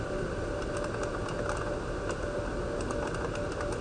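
Computer keyboard typing: quick key clicks in two runs, one about a second in and one about three seconds in, over a steady background hum.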